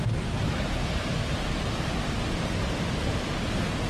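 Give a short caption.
Steady rush of falling water, an even hiss without rhythm.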